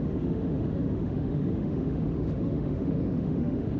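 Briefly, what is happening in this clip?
Jet airliner cabin noise in flight: a steady low drone of the engines and rushing airflow that does not change.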